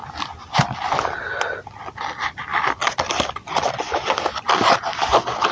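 A small cardboard toy-car box being worked open by hand: faint, irregular scrapes, taps and crinkles of card and plastic packaging, growing busier about halfway through.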